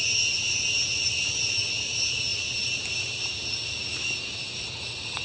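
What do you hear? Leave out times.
Steady high-pitched chirring of insects, held at two pitches, with a few faint clicks.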